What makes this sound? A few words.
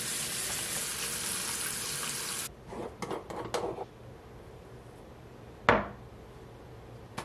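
water tap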